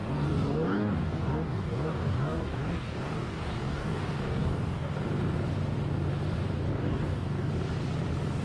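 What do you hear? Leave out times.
Two-stroke stand-up jet ski engine running hard under load while riding river rapids.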